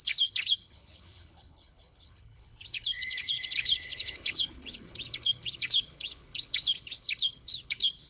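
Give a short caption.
Bar-winged prinia (ciblek) singing.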